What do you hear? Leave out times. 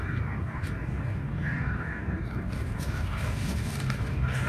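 A swarm of pond fish splashing and churning at the water surface as they feed on thrown food, over a steady low rumble. Faint voices come and go.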